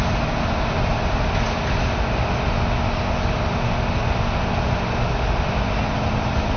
羅東林業文化園區, Yilan County - Trains traveling through
Birdsong, Trains traveling through, Traffic Sound
Zoom H6 MS+ Rode NT4
Yilan County, Taiwan